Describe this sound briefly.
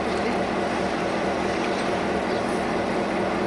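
Diesel locomotive engine idling steadily.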